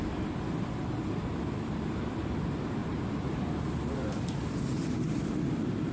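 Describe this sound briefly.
Cabin running noise of a Montreal metro Azur (MPM-10) rubber-tyred train: a steady low rumble and hiss.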